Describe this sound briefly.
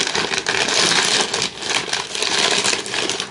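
Packaging crinkling and rustling in irregular crackles as a mail-order parcel is opened and handled by hand.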